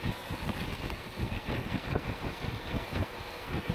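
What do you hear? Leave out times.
Wind buffeting the microphone on a moving e-bike.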